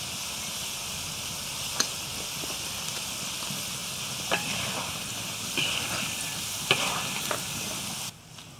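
Potato strips frying in hot oil in a wide pan, sizzling steadily, with a few sharp clicks and scrapes of a wooden spatula stirring them. Near the end the sizzle drops away suddenly to a much quieter background.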